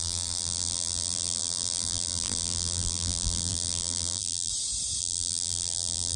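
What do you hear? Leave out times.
Dense, steady chorus of insects shrilling in high pitch without a break, the loudest sound throughout.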